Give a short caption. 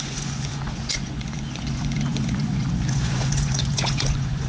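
Water slapping and sloshing around a small kayak, with scattered sharp knocks and splashes. Under them runs a steady low hum that slowly grows louder.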